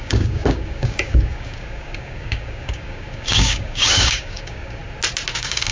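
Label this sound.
cordless drill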